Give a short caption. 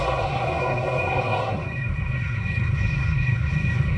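Horn of an approaching Union Pacific GE Evolution-series (GEVO) diesel locomotive sounding a chord of several notes in long blasts.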